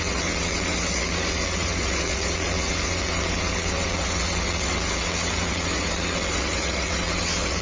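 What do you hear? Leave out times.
The diesel engine of a scrap truck with a loader crane, running steadily at a constant speed while it powers the hydraulic grab.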